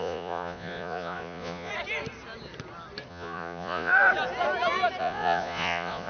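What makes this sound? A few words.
voices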